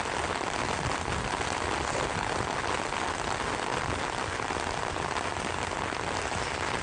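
Steady rain falling on an umbrella held just over the camera: a dense, even hiss of countless small drop hits that does not let up.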